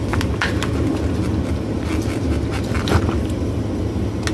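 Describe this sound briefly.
Saucepan of water at a boil, bubbling steadily, with a few sharp clicks and splashes as hearts-of-palm noodles are tipped in from their package.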